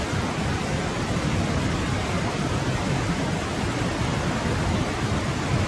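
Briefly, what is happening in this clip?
Winter forest stream flowing: a steady, unbroken rush of running water, with no birdsong.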